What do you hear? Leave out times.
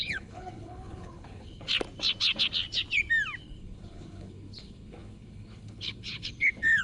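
Caged sirtu (sirpu) songbird singing in repeated loud phrases: fast rattling trills, sharp falling whistles and a few short held whistles.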